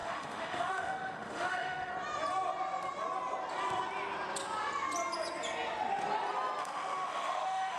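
A basketball bouncing on the court during play, with indistinct voices of players and spectators in a large gym hall.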